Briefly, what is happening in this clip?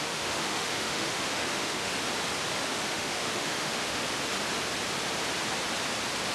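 Steady, even hiss with nothing else in it: the background noise of a silent film's tape or video transfer.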